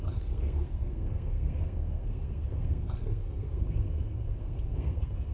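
Steady low rumble of a moving passenger train heard from inside the carriage, with a couple of faint clicks.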